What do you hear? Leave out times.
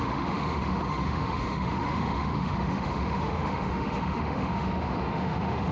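MTR Tung Chung line CAF train running at speed, heard from inside the carriage in a tunnel: a steady rumble of wheels on rail with a whining tone that slowly falls in pitch.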